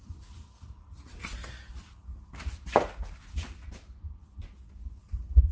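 Window blind slats clicking and clacking against each other as they are handled, with a few sharp clacks in the middle, over a low rumble.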